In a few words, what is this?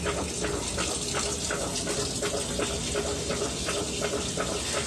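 washing machine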